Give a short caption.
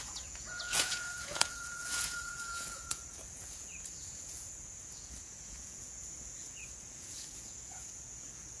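Footsteps pushing through leafy brush.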